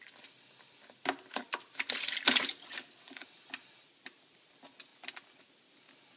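A green-cheeked conure bathing in a shallow plastic tub, its flapping wings splashing and flicking water. The splashing comes in short bursts, loudest about two and a half seconds in, then a few scattered drips and one more splash near the end.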